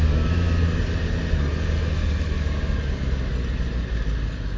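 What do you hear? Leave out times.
Yamaha MT-09's three-cylinder engine running under way, mixed with wind and road noise.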